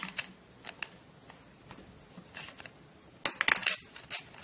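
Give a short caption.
Steel screwdriver clicking and scraping against a C-clip and the splines of an automatic transmission's output shaft as the clip is pried out of its groove: scattered metal clinks and short scrapes.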